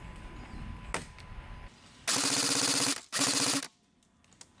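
Airsoft rifle fired full-auto close to the microphone in two short bursts of rapid shots, about three seconds in, scoring a hit on an opponent. A single sharp click comes about a second in.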